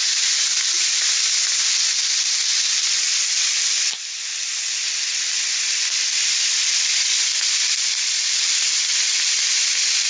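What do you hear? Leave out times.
Pork chops sizzling in a cast iron grill pan: a steady frying hiss that swells louder a few times.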